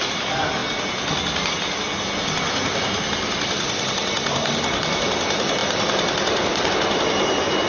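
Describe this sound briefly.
Pulsed laser mold-repair welding machine firing on a metal workpiece.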